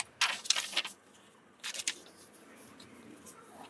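A stiff paper shirt pattern being unfolded and spread out on cloth, crackling and rustling mostly in the first second, with a softer rustle about two seconds in.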